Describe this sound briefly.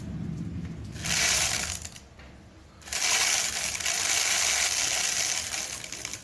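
Rice grains poured from a mano, a small traditional measuring pot, into a plastic one-litre bottle, giving a dry rattling hiss. It comes in three pours.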